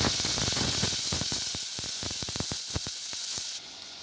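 Rice water poured into a hot clay pot of frying tempering, hissing and sizzling loudly at once with a run of crackles. The sizzle eases and stops suddenly near the end.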